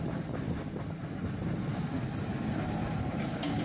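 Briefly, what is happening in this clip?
Mobile crusher and its stacker conveyor running steadily under load, crushing concrete rubble into gravel: a dense, constant machine noise with the rattle of broken concrete.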